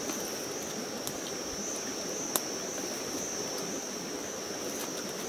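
Insects droning in a steady high-pitched chorus, with a single sharp click about halfway through.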